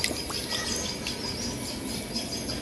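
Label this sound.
bird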